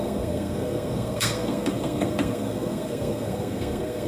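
Metal kitchenware clinking: one sharp clink about one and a half seconds in, then a few lighter clicks, as cauliflower pieces are tossed in flour in a stainless steel bowl. A steady low hiss runs underneath.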